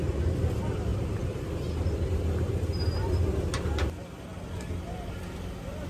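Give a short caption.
Busy street ambience: a steady low engine-like rumble from traffic, with voices and a few sharp clicks.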